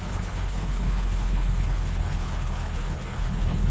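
Inside a car driving in heavy rain: a steady low engine and road hum, with an even hiss of rain and tyres on the wet road.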